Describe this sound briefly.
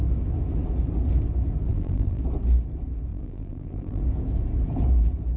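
Road noise inside a moving car's cabin: a steady low rumble of tyres and engine, with a few short knocks.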